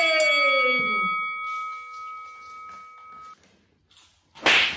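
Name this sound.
ding and chewing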